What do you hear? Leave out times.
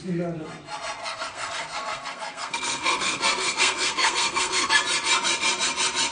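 Electric-motor-driven chaff cutter (fodder chopper) running steadily with a low hum.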